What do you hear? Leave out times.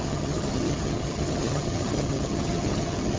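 Hot air balloon's propane burner firing.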